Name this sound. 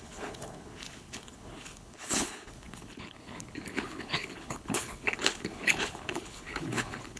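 chewing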